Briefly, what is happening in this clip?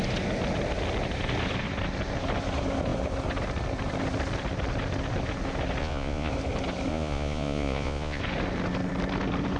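2019 Kawasaki jet ski engine running under way, its pitch shifting up and down with the throttle, with wind buffeting the microphone.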